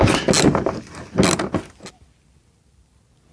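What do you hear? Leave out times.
Ratchet with a 10 mm socket undoing a rusty bolt.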